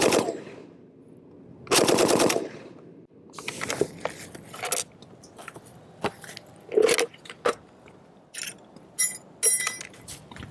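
Two bursts of automatic fire from an original Vietnam-pattern M60 7.62 NATO machine gun: about a second of fire at the start, then a shorter half-second burst about one and a half seconds in. After that come scattered metallic clicks and clacks as the gun is handled and its feed cover is opened near the end.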